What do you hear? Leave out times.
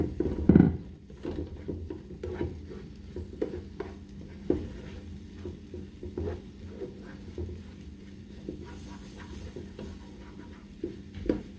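Spatula stirring and scraping scrambled eggs with ham and tomato in a frying pan, with a light sizzle of the food cooking.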